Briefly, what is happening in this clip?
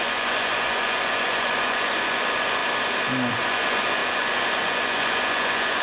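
Electric heat gun blowing hot air in a steady rushing stream with a constant fan whine, aimed at a car engine thermostat.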